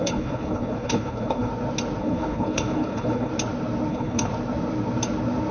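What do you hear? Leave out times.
Stationary exercise bike being pedalled at a steady pace.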